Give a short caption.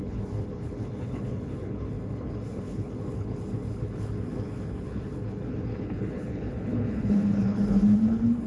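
Jet airliner cabin noise while taxiing: a steady low engine rumble.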